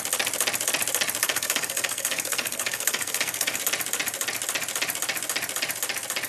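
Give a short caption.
Twin-cylinder Meccano Stirling engine running steadily, with a rapid, even clatter of clicks as its displacers land at each end of their travel.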